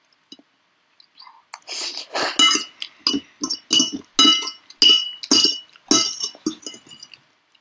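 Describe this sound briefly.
Metal fork and spoon clinking against a ceramic plate while twirling noodles.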